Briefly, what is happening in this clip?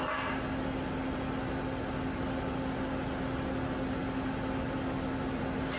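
Engine-driven welder running with a steady hum while pieces of metal clink and knock.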